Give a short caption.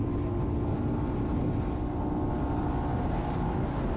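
Outboard engine of a bass boat (250 hp Mercury Pro XS) running under way with a steady tone, half buried under heavy wind buffeting on the microphone as the boat crosses big waves in strong wind.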